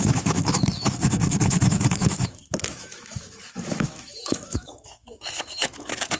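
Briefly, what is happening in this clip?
A hard scraping tool scratching dried cement off the cracked glass of a solar panel in quick strokes, in several bouts with short pauses between them.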